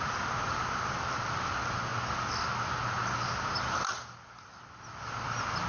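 Monsta slowpitch softball bat striking a softball on a full swing: one sharp crack about four seconds in.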